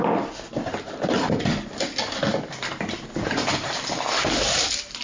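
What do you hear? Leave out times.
Handling of a cardboard kit box and a plastic-wrapped rolled canvas: sharp knocks and bumps on a wooden tabletop mixed with crinkling of the plastic wrap.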